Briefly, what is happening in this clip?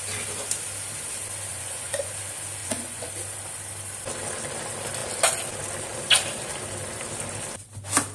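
Minced meat sauce frying in a pan: a steady sizzle for most of the clip.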